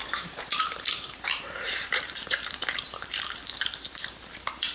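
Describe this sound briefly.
A person biting and chewing a boiled potato chunk coated in seafood sauce, with many short wet mouth clicks scattered throughout.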